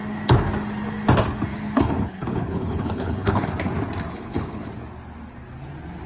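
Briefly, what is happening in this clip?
Rear-loader garbage truck's engine idling.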